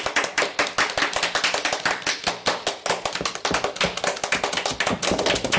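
A rapid, loud run of sharp taps, about eight to ten a second.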